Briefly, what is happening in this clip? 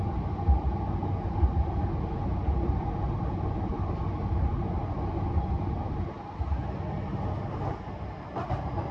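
Running noise inside a JR East E233-3000 series commuter train car under way.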